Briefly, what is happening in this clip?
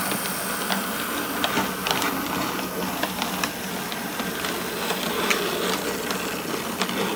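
Model railway train running, with the locomotive's motor whirring steadily and the wheels of the shunter and wagons clicking irregularly over rail joints and pointwork.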